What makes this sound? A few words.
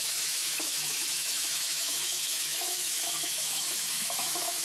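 running water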